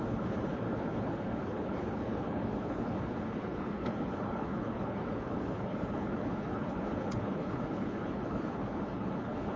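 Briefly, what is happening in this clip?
Steady road and engine noise of a moving car, with a faint low hum that comes and goes a few times.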